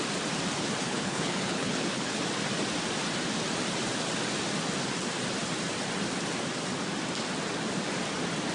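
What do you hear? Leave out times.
Rain falling steadily on wet pavement and parked cars, an even, unbroken hiss.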